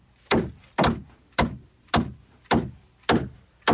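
Steady hammer blows on the wooden planking of a hand-built boat hull, eight strikes at about two a second, each ringing briefly in the hull.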